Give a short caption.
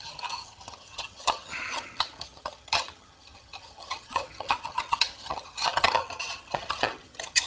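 Cardboard packaging and plastic being handled: irregular rustling, scraping and knocks as a battery charger in its cardboard insert and its coiled cables are lifted out of the box.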